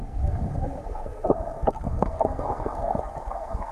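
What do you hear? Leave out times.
Underwater sound through a camera housing.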